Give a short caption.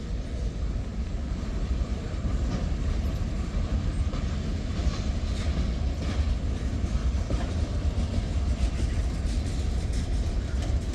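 Freight cars of a mixed manifest train rolling past close by: a steady, loud rumble of steel wheels on the rails.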